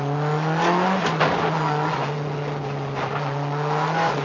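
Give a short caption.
Car engine heard from inside the cabin on a drift run, its pitch climbing and dropping again and again as the throttle is worked.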